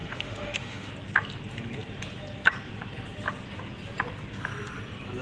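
A hand squeezing and mixing boneless chicken pieces in a thick chilli-spice marinade in a bowl: irregular wet squelches and clicks, the sharpest about two and a half seconds in.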